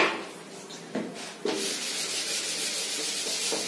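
A board duster wiping chalk off a chalkboard: a steady scratchy rubbing hiss that starts about one and a half seconds in, after two short knocks.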